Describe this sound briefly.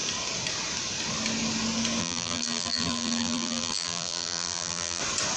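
A metal spoon stirring miso paste and water in a small glass bowl, clinking against the glass in quick, irregular taps as the lumps are worked out.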